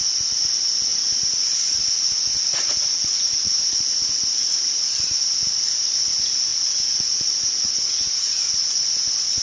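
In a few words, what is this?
insects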